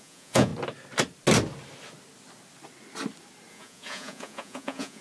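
Interior door being handled: two loud sharp knocks, one about half a second in and one about one and a half seconds in, with a smaller knock between them, then a fainter knock and a run of light clicks and rattles near the end.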